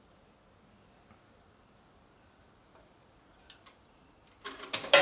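A coin dropped into a vending machine's coin slot, clattering through the coin mechanism near the end as a brief, loud burst of metallic clicks and rattles that rings away.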